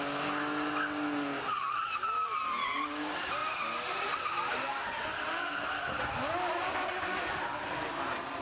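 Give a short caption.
BMW E36 drift car's engine held at high revs while its tyres squeal in a long sideways slide through a hairpin.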